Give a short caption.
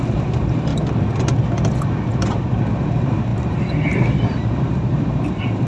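Steady rumble of a passenger train running at speed, heard from inside the coach, with a few faint clicks and rattles.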